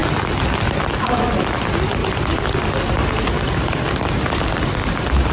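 Steady rain, with many close, sharp raindrop taps at irregular intervals over an even hiss.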